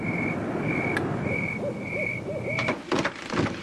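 Night-time ambience: crickets chirping in even pulses about every half second, with an owl hooting softly in a short run of calls, over a low rumble; the chirping stops near the end.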